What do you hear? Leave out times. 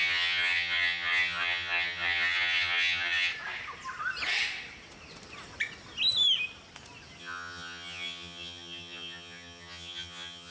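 Palm cockatoo calling.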